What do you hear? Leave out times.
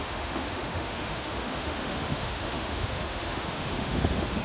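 Steady rush of the Arkansas River's high, muddy rapids, with a low rumble underneath.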